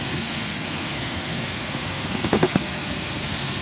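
A small waterfall cascading over rocks into a shallow, fast rocky stream, making a steady rush of water. A brief cluster of sharper sounds comes about two and a half seconds in.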